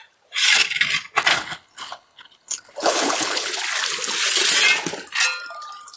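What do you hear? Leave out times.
Shallow creek water splashing and sloshing in several bouts as creek-bed gravel is dug with a shovel and handled in plastic buckets.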